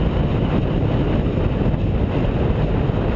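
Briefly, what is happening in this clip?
BMW F650GS motorcycle under way: steady wind rush over the camera microphone, with the engine running underneath.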